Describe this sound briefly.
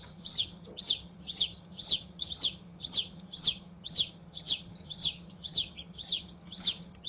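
Newly hatched chick.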